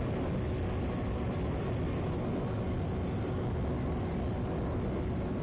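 Steady wind rushing over an action camera's microphone on a moving Suzuki Shogun Pro 125 motorcycle, with the engine running underneath as a faint steady hum.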